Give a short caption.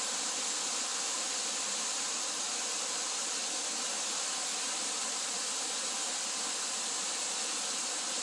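Waterfall pouring down a rock face and splashing onto the rocks below, a steady rushing of water that does not change.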